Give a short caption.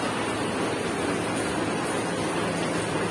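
A steady, even rushing hiss with no distinct events, like running water or heavy background noise.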